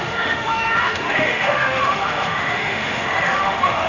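Many voices talking at once, a crowd's chatter with no single clear speaker.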